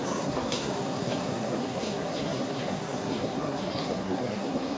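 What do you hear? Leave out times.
Steady outdoor background hum, with scattered short bird chirps throughout.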